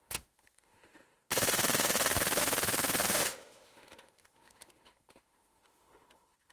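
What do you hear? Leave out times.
Full-auto .22 LR AR conversion (CMMG upper, four-inch barrel) firing through a titanium KGMade Swarm 22 suppressor.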